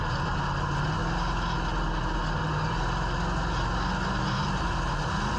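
Dirt-track race car's engine running at a steady pitch, heard from inside the cockpit, with the pitch rising slightly near the end.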